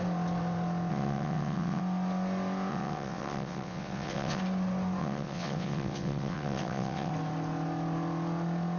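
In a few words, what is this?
car engine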